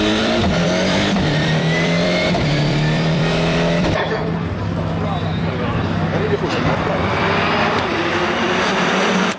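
A pack of rallycross Supercars, turbocharged four-cylinder engines, accelerating hard off the start line. The engine note climbs in steps as they change up through the gears, then holds a steady high rev as the pack runs flat out down the straight.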